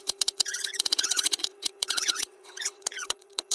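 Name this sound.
knife chopping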